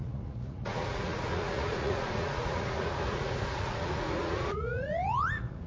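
Water running hard from a tap for about four seconds, rinsing out a silk screen, then shut off abruptly. A loud whistle climbs steeply in pitch as it stops and ends about a second later.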